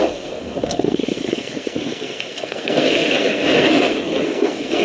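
Hiss and scrape of sliding downhill over snow, with wind rushing on the microphone. A rattly patch of chatter over the snow comes about a second in.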